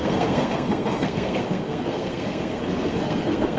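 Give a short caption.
Empty open-top coal hopper cars of a freight train rolling by, their steel wheels clattering over the rail joints under a steady rumble and rattle.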